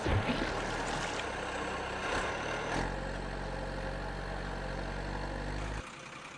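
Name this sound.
truck horn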